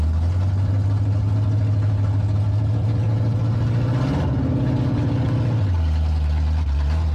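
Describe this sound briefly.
Race car engine heard from inside the cockpit, running low and steady at idle as the car rolls slowly.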